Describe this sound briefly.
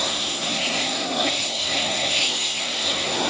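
A long string of autorack freight cars rolling past close by on a grade.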